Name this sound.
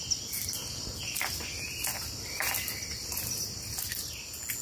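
insects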